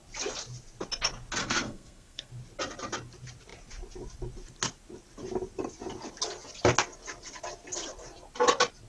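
Plastic multi-wheel fluted chebakia cutter rolled over a sheet of dough on a tabletop: faint, irregular clicking and scraping, with two sharper knocks in the second half.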